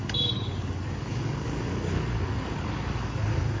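A steady low hum of motor vehicle noise, with a couple of sharp clicks and a brief high-pitched beep about half a second in.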